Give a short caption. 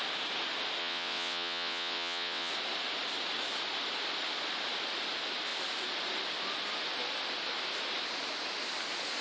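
Waterfall cascading down a rocky channel: a steady, unbroken rush of water.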